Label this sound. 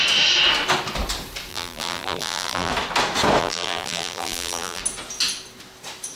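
door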